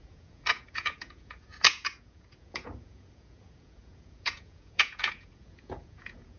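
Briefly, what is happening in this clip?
Small hard clicks and clacks of die-cast toy cars being handled and set down, scattered irregularly.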